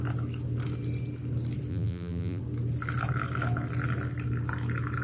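Masala tea with milk being poured through a plastic tea strainer into a steel tumbler: a faint trickle and splash of liquid, over a steady low hum.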